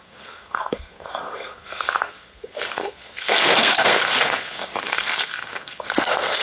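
Soft rustling and crunching of snow and winter clothing as a large asp is handled and laid down on snow-covered ice, with a louder stretch of rustle and crunch starting about three and a half seconds in.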